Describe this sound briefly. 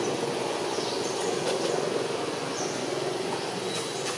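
Outdoor ambience: a steady hiss of insects.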